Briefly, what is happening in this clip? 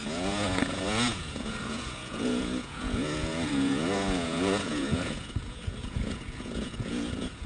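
KTM 300 EXC's single-cylinder two-stroke engine, heard from the rider's chest, revving up and falling back again and again as the bike is ridden hard around a motocross track. Short knocks and clatter come from the bike over the bumps.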